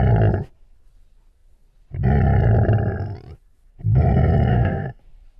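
Three animal growls, each about a second long, with gaps of about a second between them; a fourth begins at the very end.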